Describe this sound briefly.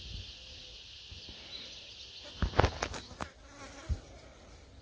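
A flying insect buzzing, with wind rumbling on the microphone and a few sharp clicks and rustles.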